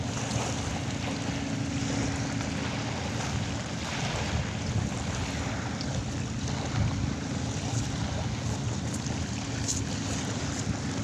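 Seaside wind rushing over the microphone with surf noise, steady throughout, over a constant low hum.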